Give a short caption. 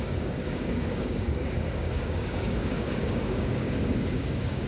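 Container freight train passing close by: steel wheels of loaded container flat wagons rolling over the rails in a steady, deep rumble.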